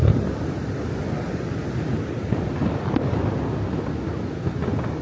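Aerial fireworks bursting: a loud low bang at the start, then a few smaller bangs around the middle and near the end, over steady background noise.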